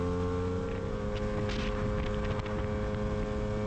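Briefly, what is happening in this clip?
Lambretta GP125 scooter's single-cylinder two-stroke engine running under way, with wind on the microphone.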